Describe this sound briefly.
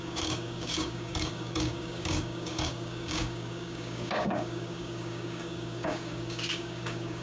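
A knife scraping the scales off a croaker on a wooden cutting board: an irregular run of quick scrapes and taps over a steady low hum.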